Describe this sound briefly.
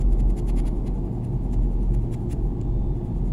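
Coloured pencil scratching on paper in many short, quick strokes as fine fur lines are drawn, over a low steady rumble.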